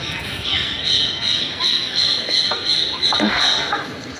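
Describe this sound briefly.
A small bird chirping.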